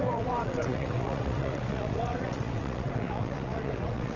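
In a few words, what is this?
voices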